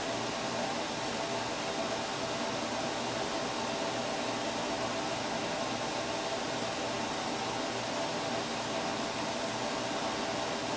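A fan running steadily: an even hiss with a few faint steady hums under it, unchanging throughout.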